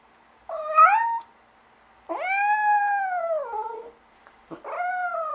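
Domestic cat meowing three times: a short rising meow about half a second in, then a long drawn-out meow, then a third meow that sinks in pitch near the end.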